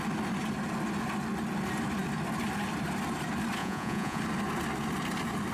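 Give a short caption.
Wheeled excavator's diesel engine running steadily under load while its hydraulic trench cutter grinds a narrow trench through gravel and soil: one loud, even, continuous din.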